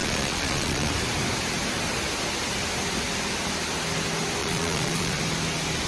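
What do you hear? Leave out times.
PDQ LaserWash 4000 touchless car wash spraying high-pressure water over the car in a steady, loud hiss.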